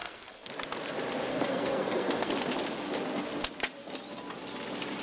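Steady outdoor machine noise with scattered sharp knocks and cracks as an excavator's grapple head grips and handles felled poplar logs.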